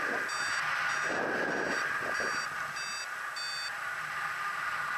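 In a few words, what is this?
variometer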